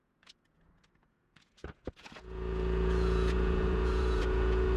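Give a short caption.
Light taps and handling of aluminium parts.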